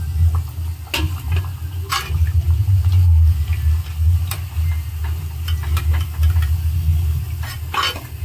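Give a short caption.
Thekua deep-frying in hot oil in a steel kadai, with small scattered sizzling crackles.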